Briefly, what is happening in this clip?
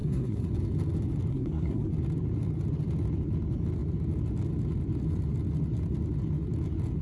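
Cabin noise of a Boeing 777-300ER during its takeoff roll: its GE90 engines at takeoff thrust and the wheels on the runway, heard from inside the cabin as a loud, steady, low-pitched drone.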